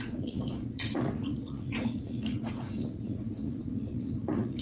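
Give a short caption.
Close-up eating sounds: wet chewing and squelching of sauce-soaked food and cucumber, with scattered sharp smacks and clicks.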